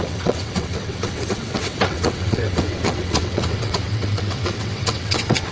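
Kitchen knife slicing thinly on a cutting board: irregular taps, about two or three a second, with one sharper knock a little over one and a half seconds in.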